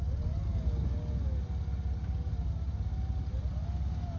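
Vehicle engine idling with a steady low rumble, over which a higher whine slowly wavers up and down in pitch.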